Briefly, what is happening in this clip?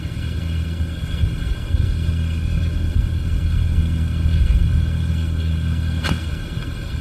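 A golf club strikes a ball off the turf.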